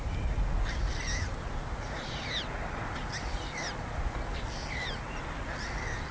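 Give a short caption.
Small songbirds chirping over and over in the background, short high calls that slide downward, over a low steady rumble, with a few faint knocks.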